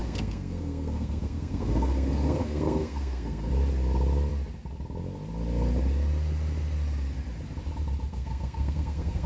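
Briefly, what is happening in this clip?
Volkswagen Golf GTI Mk2 16v's 16-valve four-cylinder engine, with Bosch K-Jetronic injection, running as the car drives slowly.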